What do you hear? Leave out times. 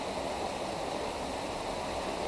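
Small mountain stream running over rocks into a pool.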